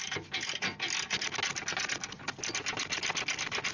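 Socket ratchet wrench clicking rapidly as it backs a nylock nut off a trailing arm bolt: a fast, even run of pawl clicks.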